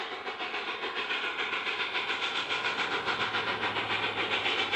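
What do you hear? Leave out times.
Steam locomotive's exhaust beat from the blast pipe.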